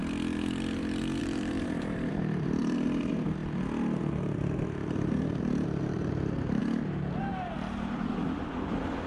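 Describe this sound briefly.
Wind buffeting the microphone of a fast-moving electric scooter, over the steady running note of a moped's small engine, its pitch rising and falling a little.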